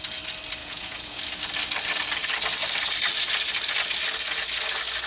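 Weber Genesis II E-310 propane grill hissing as it cooks rotisserie turkey breasts: lit gas burners and sizzling drippings. The hiss swells about one and a half seconds in as the lid is lifted, over a faint steady hum.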